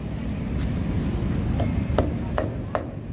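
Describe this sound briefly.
Cleaver chopping roast duck on a chopping block.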